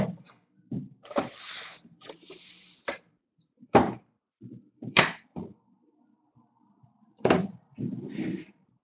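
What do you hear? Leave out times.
Things being handled on a tabletop: an irregular string of short knocks and taps mixed with plastic crinkling as a plastic-wrapped pack of toploaders is picked up and moved.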